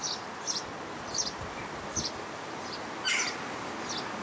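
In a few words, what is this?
herring gull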